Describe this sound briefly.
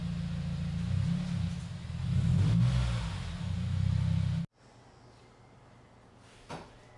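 A 2021 Subaru WRX's turbocharged flat-four engine running at low revs as the car creeps up onto race ramps.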